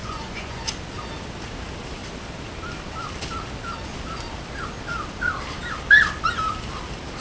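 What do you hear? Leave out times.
Young puppies whimpering.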